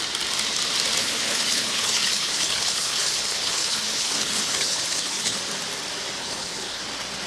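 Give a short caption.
N gauge model train running on the layout's track.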